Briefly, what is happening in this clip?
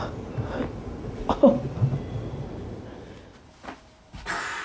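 A person breathing out hard and gasping while being walked on to crack the back.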